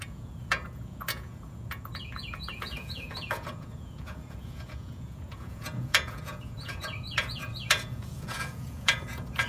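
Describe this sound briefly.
Scattered light clicks and knocks of a spark plug and hand tool being worked into a Briggs & Stratton mower engine.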